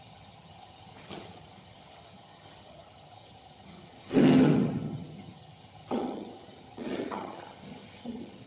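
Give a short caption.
Long thin wooden rolling pin knocking and tapping against a round wooden board while flatbread dough is rolled out by hand.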